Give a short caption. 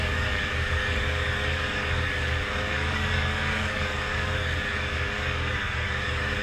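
Ski-Doo 600 RS two-stroke snowmobile engine running as the sled is ridden over grass.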